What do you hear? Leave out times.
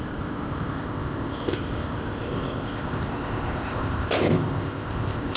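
A steady background hum with a few small sounds of craft materials being handled on a table: a faint tap.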